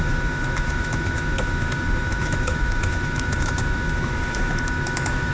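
Computer keyboard typing: faint, irregular key clicks, with a faint steady tone underneath.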